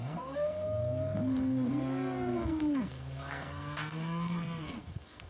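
Several dairy heifers mooing at once, long overlapping calls at different pitches, dying away about four and a half seconds in.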